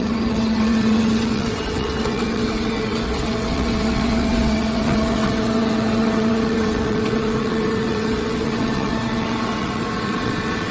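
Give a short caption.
Hydraulic scrap-metal baler's power unit, an electric motor driving the hydraulic pump, running with a steady hum.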